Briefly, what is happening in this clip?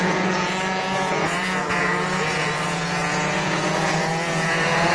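A pack of mini stock race cars going past at racing speed, several engines heard at once, their pitches rising and falling as the cars pass.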